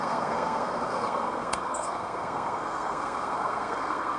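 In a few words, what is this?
siren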